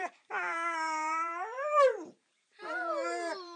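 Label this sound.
dog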